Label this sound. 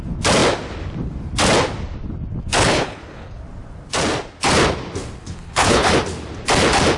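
gun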